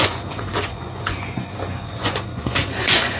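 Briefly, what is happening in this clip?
Scattered light clicks and taps of hands working an aluminium pot lid into place and pressing it down to seal it on the pot.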